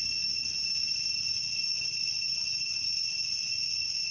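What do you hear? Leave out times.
A chorus of insects keeps up a steady, high-pitched whine, unchanging throughout, with a low rumble beneath it.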